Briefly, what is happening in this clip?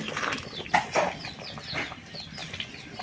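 Chickens clucking and calling with a rapid run of short, high peeps, plausibly from chicks.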